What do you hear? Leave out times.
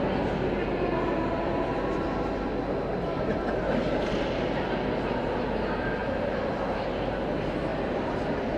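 Indistinct background chatter of people in an ice rink hall, over a steady low hum.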